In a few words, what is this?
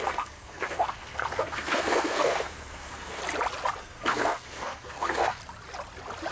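water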